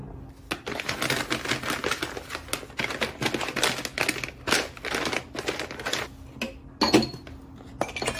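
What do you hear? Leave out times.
Kitchen cooking sounds.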